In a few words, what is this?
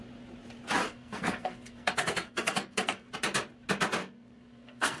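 hammer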